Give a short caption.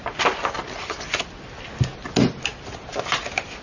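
Paper planner inserts rustling and flapping as they are leafed through and lifted off a ring binder's metal rings.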